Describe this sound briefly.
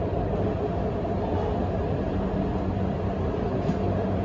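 Guangzhou Metro Line 7 train heard from inside the carriage: a steady rumble of wheels on rail with a low hum, slightly easing as the train comes into a station.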